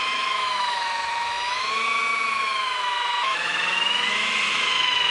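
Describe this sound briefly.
Rotary car polisher with a foam pad buffing paint on a car hood: a steady, high motor whine whose pitch wavers slowly up and down.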